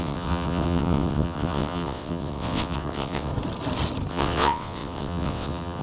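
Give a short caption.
Giant Anthem 2 27.5 cross-country mountain bike ridden fast down a wet, rocky trail: tyres rolling and the bike rattling over stones, with a steady rush of wind on the microphone. Sharp knocks come at hits.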